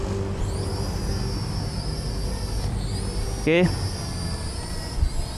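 Visuo Zen Mini quadcopter drone's propellers whining high as it lifts off. The pitch rises about half a second in, then dips and recovers twice as the drone holds itself in the air.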